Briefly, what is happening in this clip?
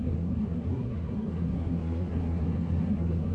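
Houseboat's engine running with a steady low drone.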